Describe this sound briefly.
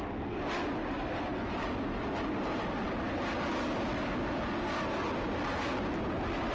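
Avro Vulcan's four Rolls-Royce Olympus turbojets passing overhead in a very loud, steady jet roar, with short crackles through it.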